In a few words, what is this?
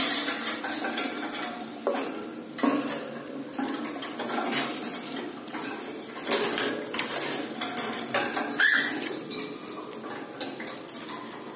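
cockatiel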